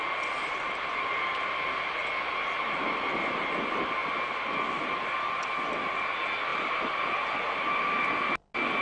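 Boeing B-52H Stratofortress taxiing, its eight TF33 turbofan engines giving a steady high whine over a broad rushing noise. The sound cuts out for a moment about eight and a half seconds in.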